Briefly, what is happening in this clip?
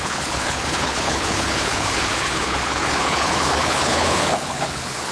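Road traffic at a city crossing.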